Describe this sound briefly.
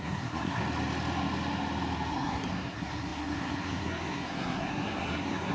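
Sonalika DI-50 RX tractor's diesel engine running steadily while it pulls a tiller through the mud of a flooded paddy field.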